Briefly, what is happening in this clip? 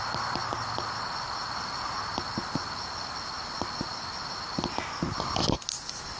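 Crickets chirring steadily in the background of a night-time outdoor scene.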